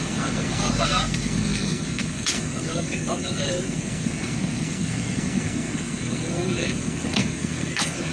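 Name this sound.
motor hum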